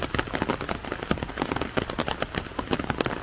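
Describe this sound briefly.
Steady rain, with a dense stream of drops ticking on an umbrella held close overhead.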